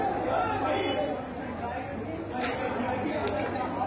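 Indistinct chatter of people talking, with voices overlapping.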